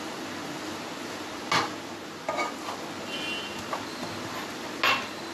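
Wooden spatula stirring and scraping a thick coconut-and-milk mixture in a non-stick kadai, with sharp knocks of the spatula or utensils against the pan: one about one and a half seconds in and two more near the end.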